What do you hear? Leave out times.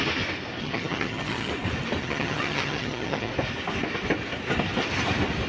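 Passenger train coaches running on the track, the wheels rumbling and clattering over rail joints in a steady rush, heard from an open coach doorway.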